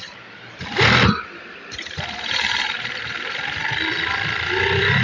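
Industrial pico (picot-edging) sewing machine stitching along the edge of a dupatta, running steadily from about one and a half seconds in. A loud, brief rush of noise about half a second in comes before it.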